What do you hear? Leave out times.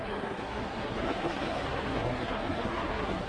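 Fast river water rushing and splashing around a kayak moving through a small rapid, with wind buffeting the microphone.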